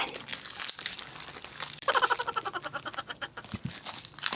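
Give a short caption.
Crunchy puffed snack chips bitten and chewed close to a small handheld microphone, a rapid run of crisp crunches.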